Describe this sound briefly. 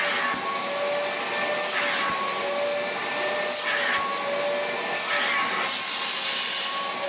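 Wet-extraction upholstery vacuum running with a steady, slightly wavering motor whine, its nozzle drawn across the fabric seat in repeated strokes.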